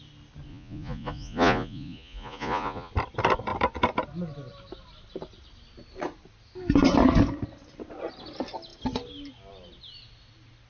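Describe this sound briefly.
Watermelon being cut with a knife and chunks of fruit dropping into a steel pot: a string of uneven knocks and clatters.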